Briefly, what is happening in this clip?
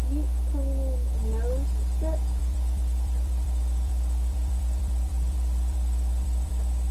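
Loud steady low electrical mains hum.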